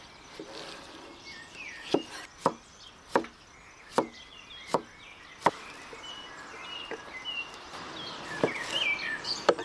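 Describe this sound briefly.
A cleaver chopping cucumber on a wooden cutting board.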